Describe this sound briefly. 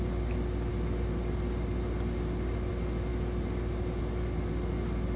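Steady background hum and hiss with one constant tone running through it: continuous room or appliance noise, with no change or event.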